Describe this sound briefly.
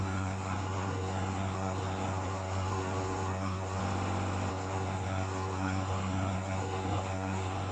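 A wooden fishing boat's engine running steadily under way, a constant low drone.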